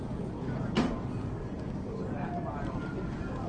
King Soopers, and Arapahoe - Grocs
CO, USA